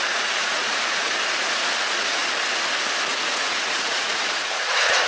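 Heavy rain falling steadily onto the water of an open concrete fish pond, an even hiss of countless drops splashing on the surface. The hiss changes abruptly about five seconds in.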